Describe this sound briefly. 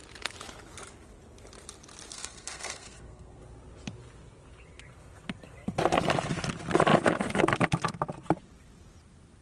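Foil wrappers of Cadbury Dairy Milk bars crinkling as they are peeled off and the chocolate is handled over a pot of broken pieces.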